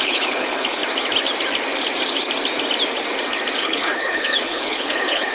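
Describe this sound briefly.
Steady hiss of running water, with many birds chirping and calling over it in quick, irregular short notes.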